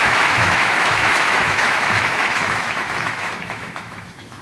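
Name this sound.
audience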